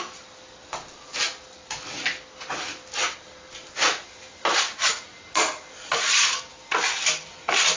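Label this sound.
plastering knife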